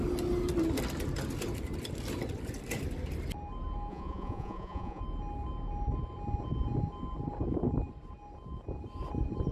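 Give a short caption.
A Class 158 diesel multiple unit passes over the level crossing and pulls away: diesel engine noise and wheels on the rails.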